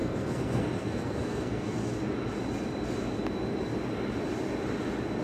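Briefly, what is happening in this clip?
Steady low rumble of heavy port machinery from a ship-to-shore container crane and the ship alongside.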